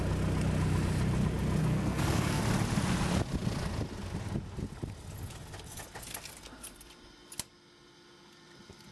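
Light aircraft's piston engine idling, then shut down about three and a half seconds in, the sound dying away over the next few seconds as the propeller winds down. A single sharp click a few seconds later, from a cockpit switch.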